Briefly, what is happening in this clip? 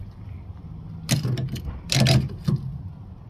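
Stainless steel tongs clinking and knocking against a metal saucepan and the smoker's grill in several short, scattered bursts as chicken is lifted and dipped in sauce.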